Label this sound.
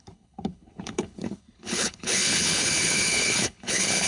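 power screwdriver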